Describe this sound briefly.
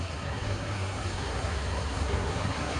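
Road traffic heard from inside a car.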